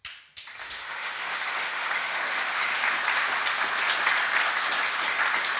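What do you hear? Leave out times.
Audience applauding.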